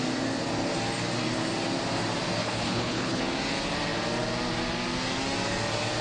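Several two-stroke racing kart engines running hard at high revs, their overlapping notes mostly rising in pitch as the karts accelerate.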